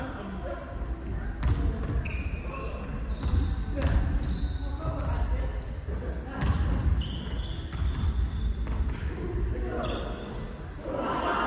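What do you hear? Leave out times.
Basketball bouncing and sneakers squeaking on a hardwood court in a large, echoing gym, with players' voices behind.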